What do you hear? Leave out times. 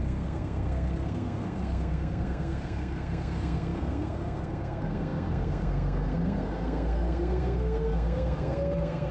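Wright-bodied Volvo single-deck bus heard from inside the passenger saloon while driving: a steady low engine and road drone with scattered knocks and rattles from the fittings, where the left-side seats and floor are loose and moving.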